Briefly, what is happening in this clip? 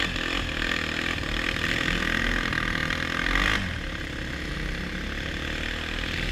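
ATV (quad) engine running under way and revving up several times, its pitch rising as the throttle opens.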